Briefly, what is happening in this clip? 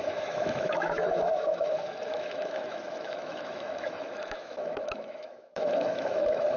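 Muffled underwater sound heard through a camera housing: a steady hum under a wash of water noise.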